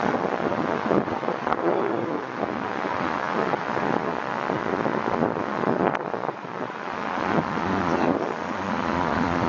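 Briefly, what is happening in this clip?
City street noise of passing traffic, with wind on the microphone.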